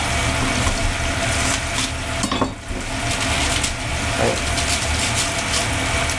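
Cabbage and sakura shrimp frying in a pan with a steady sizzle, with a few short crunches of raw cabbage leaves being broken apart by hand.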